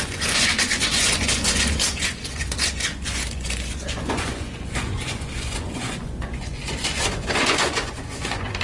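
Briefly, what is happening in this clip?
Plastic bubble wrap and packing tape being pulled apart and crinkled by hand while a small package is unwrapped: an irregular run of rustles and sharp crackles.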